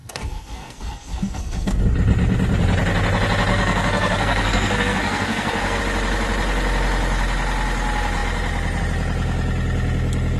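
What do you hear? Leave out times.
Kia Cee'd CRDi common-rail diesel being cold-started at −25 °C, heard from inside the cabin.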